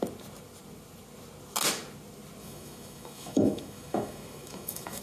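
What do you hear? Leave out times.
Hands cutting and pulling plastic shrink wrap off a large record box set: a few separate clicks and light knocks.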